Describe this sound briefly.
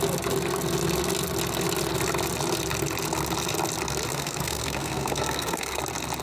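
Hot water poured in a steady stream from a kettle into a metal teapot of loose tea, splashing as it fills.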